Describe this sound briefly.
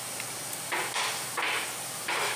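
Short crunching, rustling bursts of toys and packaging being handled, in two clusters with a pause between them and a brief faint squeak in the pause.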